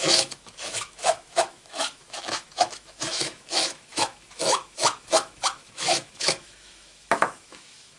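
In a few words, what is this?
stamp scrubbing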